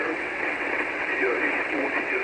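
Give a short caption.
Amateur HF transceiver receiving 40-metre lower-sideband voice through its speaker: hissy band noise with weak, hard-to-follow speech.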